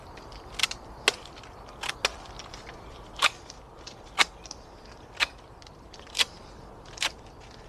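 Stainless steel blade of a Fiskars utility knife whittling a stick, each stroke slicing a chip off the wood with a short sharp snap, about once a second.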